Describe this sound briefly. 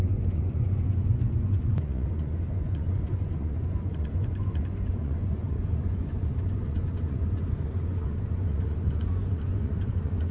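Claas Lexion combine harvester running steadily under load while harvesting, heard from inside the cab as a loud, even, low drone of engine and threshing machinery.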